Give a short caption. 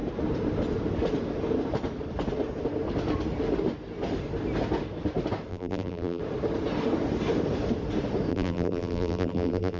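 Indian Railways intercity express passenger coach running on the line: a loud, steady rumble of wheels on rail with frequent clicks as the wheels pass over rail joints.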